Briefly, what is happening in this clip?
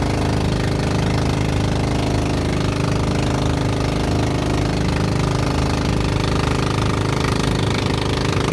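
Outrigger bangka boat's engine running steadily under way, a loud, even, rapid knocking drone, with the rush of water and wind over it.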